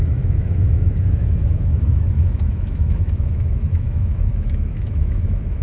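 Steady low rumble of a car driving along a road, heard from inside the cabin, with a few faint ticks.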